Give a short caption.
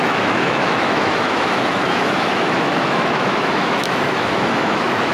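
Boeing 767-300 freighter's jet engines at climb power after takeoff: a steady rushing jet noise, slowly fading as the aircraft climbs away.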